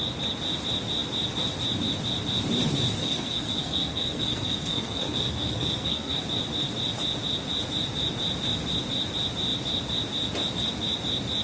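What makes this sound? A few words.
cricket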